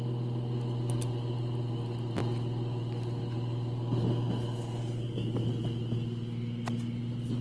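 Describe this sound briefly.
2012 Dodge Charger's 3.6-litre V6 running steadily at idle through a Flowmaster 40 series exhaust, a deep even drone from the tailpipes.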